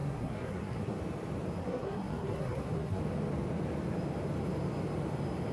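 Steady airport ambience: a continuous low rumble of distant jet aircraft engines, with a faint high engine whine that comes and goes.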